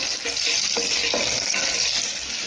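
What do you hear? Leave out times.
Small onions, green chilli and curry leaves sizzling in hot oil in a pressure cooker, stirred with a wooden spatula that scrapes and taps against the pot: a steady frying hiss broken by short scrapes and clicks.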